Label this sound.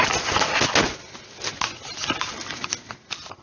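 handling noise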